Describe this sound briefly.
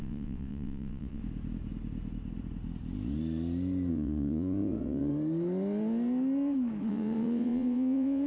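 Motorcycle engine heard from a helmet-mounted camera, with road and wind noise. The revs fall as the bike slows.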